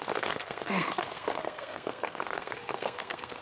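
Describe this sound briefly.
Hot oil sizzling and crackling steadily around folded maida-dough pastries (madakku) deep-frying in a pan.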